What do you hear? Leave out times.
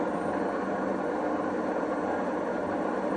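Whirlpool front-loading washing machine running with a loud, steady mechanical noise. The owner has checked the springs and anchor points and takes the noise for a worn drum bearing.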